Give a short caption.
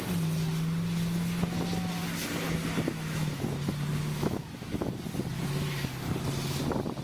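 Early-1950s Ford F-1 pickup's engine running at low revs as the truck crawls through mud, its note stepping up and down slightly with the throttle. Wind buffets the microphone throughout.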